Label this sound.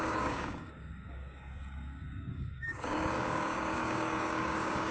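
sewing machine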